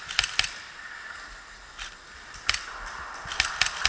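Airsoft guns firing single shots, each a sharp crack, in scattered runs: three in the first second, a couple of lone shots around the middle, then a quick string near the end.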